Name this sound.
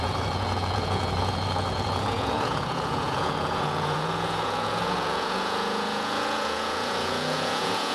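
pulling truck engine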